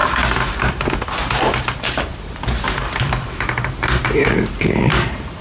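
Hands handling a full-face motorcycle helmet and its removable foam cheek pad: faint, irregular light clicks, taps and rustles.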